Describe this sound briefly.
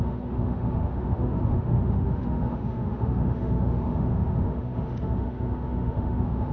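Steady low rumble of a car heard from inside the cabin, rising and falling a little in loudness without a break.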